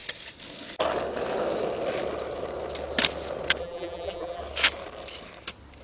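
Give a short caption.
Freestyle skateboard on asphalt.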